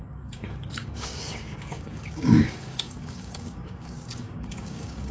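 Fingers mixing rice and fish curry on a plate and eating from it: a run of small wet squelching clicks, with one louder short sound about halfway through.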